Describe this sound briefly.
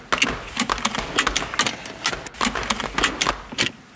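Seat belt latch plates clicking into their buckles.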